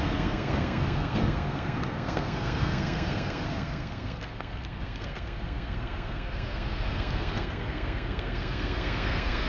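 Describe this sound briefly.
A ČD class 754 'brejlovec' diesel-electric locomotive running light past.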